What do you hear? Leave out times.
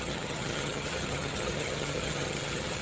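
Motorcycle running steadily as it is ridden slowly along a dirt track, its engine mixed with road and wind noise.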